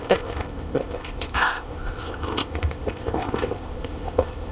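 Close-miked mouth sounds after a sip of water: small wet clicks of the lips and tongue, and a swallow or two.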